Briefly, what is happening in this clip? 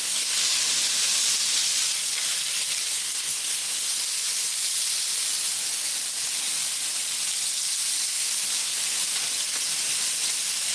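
Pork belly sizzling steadily as it grills, a continuous high hiss of fat frying.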